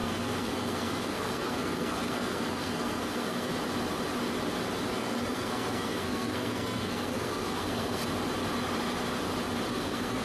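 Steady room tone: an even background hiss with a faint low hum.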